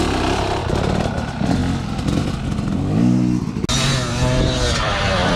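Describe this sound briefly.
Dirt bike engine running close by, its pitch rising as it is revved.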